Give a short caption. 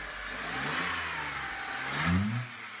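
Freshly rebuilt Seat Ibiza 1.2 12V (AZQ/BME) three-cylinder petrol engine revved up and down a few times with the bonnet open.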